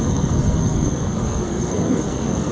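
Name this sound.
thunderstorm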